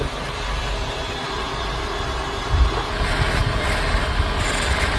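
Allwin Grind Force 6-inch, half-horsepower bench grinder running steadily while a kukri blade is held against its spinning polishing wheel; the sound shifts a little about halfway through.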